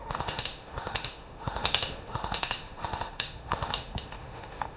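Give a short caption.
Footsteps crunching through dry twigs and brush.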